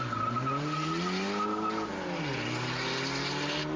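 Car launching from a drag-strip start: the engine revs up hard with a tyre squeal, drops sharply at a gear change about two seconds in, then pulls up through the revs again.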